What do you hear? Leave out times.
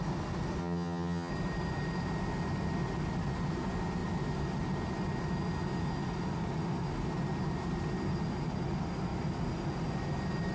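Helicopter in flight heard from inside the cabin with the door open: the steady drone of the engine and rotor, with a thin high whine held over it.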